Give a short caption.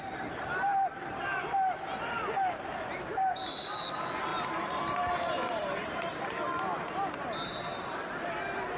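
Arena crowd and coaches shouting and calling during a wrestling match, a steady babble of many voices in a large hall. Short high whistle blasts cut through a few times.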